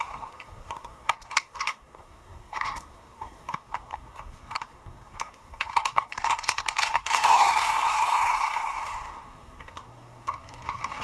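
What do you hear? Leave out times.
Toy minicars clicking and clattering against each other and a cardboard box as they are picked up and handled.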